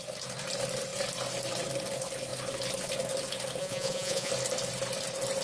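Sanyo ASW-A76HT top-loading washing machine filling: a weak stream of water running into the tub as a steady hiss, with a steady tone beneath it. The drum stays still while it fills, the sign that the water-level sensing works again after the repair.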